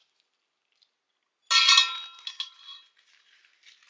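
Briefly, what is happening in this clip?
Metal spoons clinking against a large metal serving bowl as people scoop food from it: a few faint taps.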